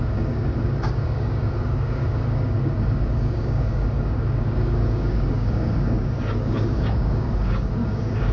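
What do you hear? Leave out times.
Silver Fern diesel railcar running steadily along the line, heard from the driver's cab: a constant low engine drone with wheel-on-rail running noise.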